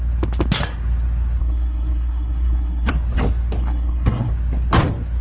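Scattered knocks and clicks, about ten in all, over a steady low hum; the loudest knock comes a little after four and a half seconds in.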